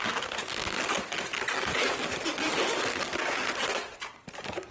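Latex modelling balloons (white 350s) rubbing against each other as a balloon is twisted and wrapped into a pinch twist. The rubbing is dense and loud, then stops about four seconds in, leaving only a few faint clicks.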